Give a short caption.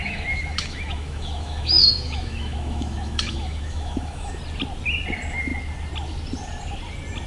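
Birds calling: scattered short whistled and falling notes.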